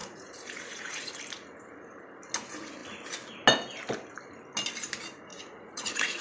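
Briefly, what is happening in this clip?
Liquid poured into a hot aluminium pot of chicken masala.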